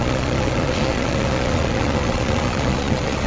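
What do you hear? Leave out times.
Diesel engines of two tractors running under load as one tows the other, with its loaded sand trolley, out of deep sand.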